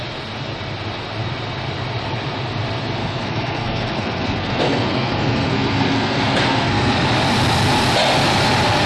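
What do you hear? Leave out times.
Passenger train of Silberling coaches running past, a steady rumble of wheels on rails with a couple of clicks from the wheels over the track. It grows louder as the electric locomotive at the rear draws near.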